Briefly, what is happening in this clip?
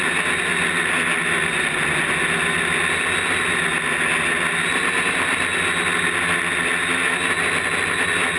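Quadcopter's electric motors and propellers buzzing steadily, heard close up from a camera mounted on the drone, the whine drifting slightly up and down in pitch as the throttle changes in flight.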